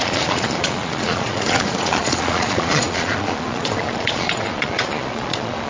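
Two dogs moving about on grass and mouthing a toy, with scattered sharp clicks and snaps and a quick run of about five a little past halfway.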